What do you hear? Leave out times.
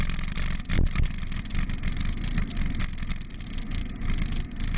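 Wind and riding noise on a camera mounted on a moving bicycle.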